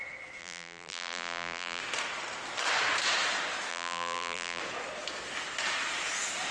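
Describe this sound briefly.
Ice hockey play.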